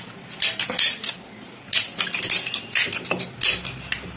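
Scissor-type PPR pipe cutter clicking as its handle is worked, the blade cutting through a plastic PPR pipe: about eight sharp clicks at irregular intervals.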